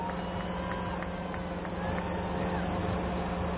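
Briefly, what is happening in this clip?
Caterpillar excavator's diesel engine running with a steady hum while the boom lifts the bucket, with voices talking over it.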